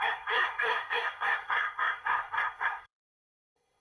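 A run of about ten duck quacks at an even pace of about three a second, stopping suddenly about three seconds in.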